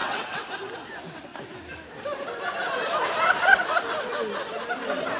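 Audience laughing: scattered chuckles from a crowd, swelling a little about halfway through.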